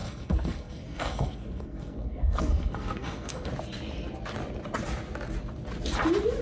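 A paperback picture book being handled and its pages flipped close to the microphone: soft paper rustles and a few light knocks.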